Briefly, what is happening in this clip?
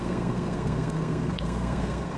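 Commercial bakery work sounds: a steady low machine hum throughout.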